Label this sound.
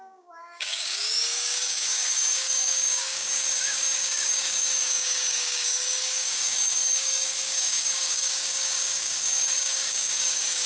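angle grinder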